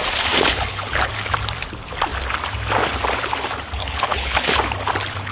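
Irregular water splashes and sloshing as a seine net is hauled through a shallow fish pond, over a steady low rumble.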